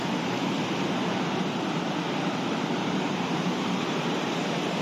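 CSR Zhuzhou electric multiple unit standing at the platform with its doors open, its on-board air-conditioning and auxiliary equipment giving a loud, steady rushing noise.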